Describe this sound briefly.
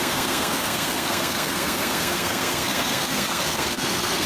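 A small waterfall pouring into a river pool: a steady rush of falling water.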